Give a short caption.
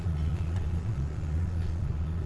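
Steady low room rumble with three brief clicks scattered through it.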